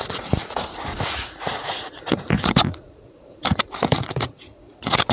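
Three short bursts of crinkly crackling and rustling, a little over a second apart.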